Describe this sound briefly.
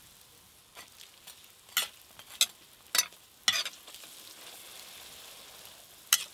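Hotteok frying in oil on a flat griddle, sizzling steadily, with many sharp, separate clacks of metal tools against the griddle.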